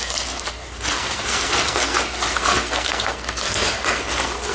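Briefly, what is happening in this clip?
A plastic poly mailer bag crinkling and rustling as it is handled and opened.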